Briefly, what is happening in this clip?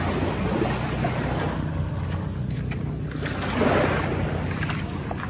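Sea waves surging and washing in three swells, over a steady low hum.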